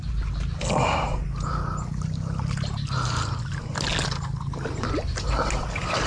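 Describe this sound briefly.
Splashing and sloshing in shallow swamp water with rustling vegetation and small clicks, over a steady low rumble.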